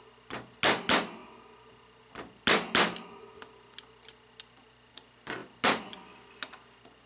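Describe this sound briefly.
Sharp metallic clicks and taps, the loudest in pairs, as a small screwdriver tip pushes the toothed retainer ring down over the shaft lip seal in an aluminium Hydro-Gear pump housing. The ring is being seated just hard enough for its teeth to bite into the bore wall and hold the seal in.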